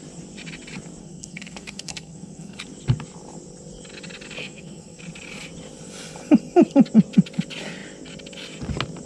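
Night insects chirping steadily, with faint knife scraping as a green mango is peeled by hand. About six seconds in there is a brief run of about six quick, loud pitched pulses.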